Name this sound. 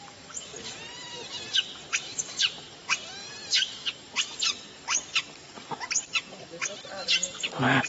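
monkey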